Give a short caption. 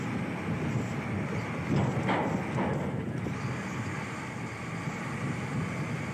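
Loaded-haul dump truck driving slowly along a dry dirt road: the diesel engine runs steadily under a continuous rumble of tyre and wind noise.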